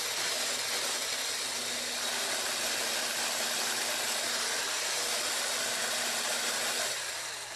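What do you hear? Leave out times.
Electric hand blender with a whisk attachment running steadily, whisking a liquid cake batter in a tall plastic beaker.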